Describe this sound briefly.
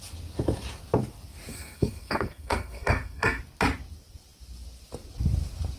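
Mallet striking the solid oak frame of a carpenter's bench, knocking its joints together: a few softer knocks.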